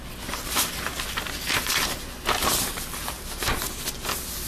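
Paper rustling and crinkling in a few short bursts as an envelope and the letter inside are handled.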